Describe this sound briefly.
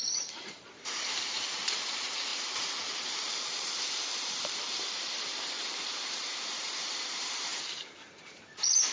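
Garden hose spray hissing onto a lawn, cutting out and coming back several times. A few short high squeaks stand out.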